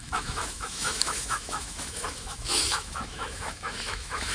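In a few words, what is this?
dog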